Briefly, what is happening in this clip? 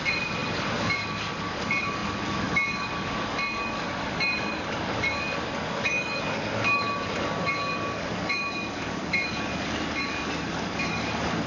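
Passenger coaches roll past on jointed track with wheels clicking.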